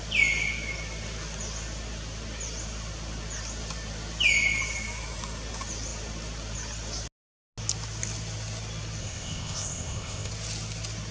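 Two short whistled animal calls about four seconds apart, each sliding down in pitch and then holding briefly. Under them run faint, repeated high chirps and a steady low hum, and the sound cuts out for a moment a little after halfway.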